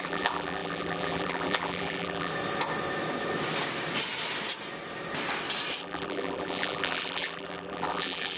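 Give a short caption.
Full automatic wire mesh panel welding machine running: rapid, repeated metallic clanks and clinks as the wires are fed and welded, over a steady machine noise.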